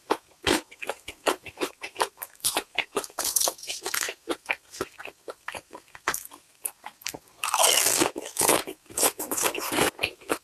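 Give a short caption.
Close-miked crunching and chewing of crispy, seasoned boneless fried chicken: a continuous run of crackly crunches with several louder bites.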